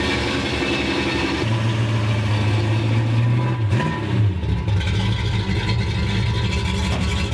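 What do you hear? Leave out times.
Hot-rod small-block Chevy V8 with a great big cam and high compression, in a 1964 Chevy Nova SS, idling loud and steady.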